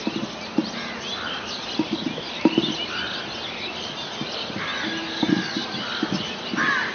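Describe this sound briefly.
A long-handled spatula stirring and scraping curry in an aluminium pot, with small birds chirping throughout.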